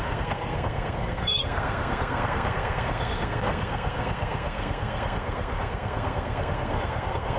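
Wind buffeting the microphone over a motorcycle running along a city street in traffic, a steady heavy rumble. A short horn toot sounds about one and a half seconds in.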